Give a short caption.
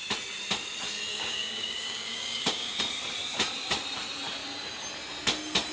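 Electric limited express train accelerating away from a station.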